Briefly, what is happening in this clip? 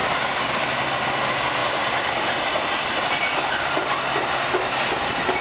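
Metra bilevel commuter coaches rolling past on the near track: a steady noise of steel wheels on the rails.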